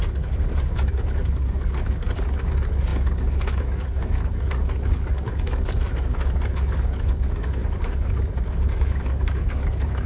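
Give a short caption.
Rain falling on the roof of a camper van, heard from inside as many scattered taps over a steady low rumble.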